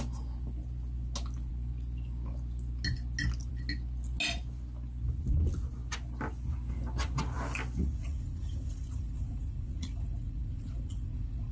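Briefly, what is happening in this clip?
A metal fork clinking against a plate a few times.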